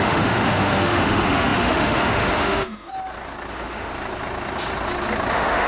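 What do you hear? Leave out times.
Fire-engine diesel engines running at idle.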